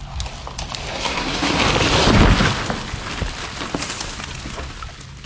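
A large poplar tree falling: limbs crack and crash through the surrounding branches in a rising clatter, ending in a heavy thud as it hits the ground about two and a half seconds in, with crackling of breaking branches after.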